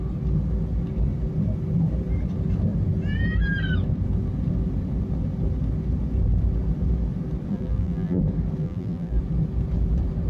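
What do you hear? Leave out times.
Cabin noise of an Airbus A319 taxiing: a steady low rumble with a faint steady engine hum.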